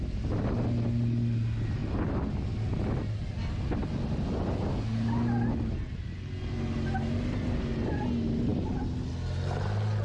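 Jeep Wrangler Rubicon engine revving in repeated surges as it crawls up a steep slickrock climb.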